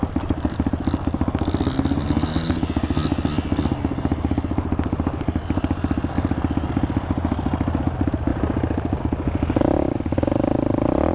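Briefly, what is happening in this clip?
Pitster Pro 190 pit bike's single-cylinder four-stroke engine running under load on an off-road ride, its note holding steady with small changes in engine speed.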